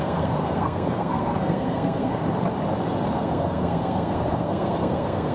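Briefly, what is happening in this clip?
Darjeeling Himalayan Railway narrow-gauge toy train running, a steady rumble of engine and wheels.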